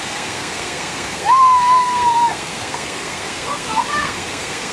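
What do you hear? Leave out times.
Waterfall pouring over a rock face: a steady rush of falling, splashing water.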